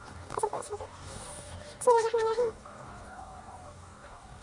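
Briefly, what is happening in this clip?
Domestic poultry calling nearby.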